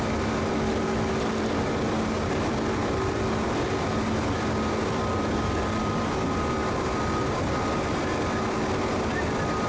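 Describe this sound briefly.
Tokyu 8500 series electric train running at speed, heard from the driver's cab: a steady rush of wind and wheel-on-rail noise under the whine of its traction motors. The motor whine is several steady tones that fall slowly in pitch over the stretch.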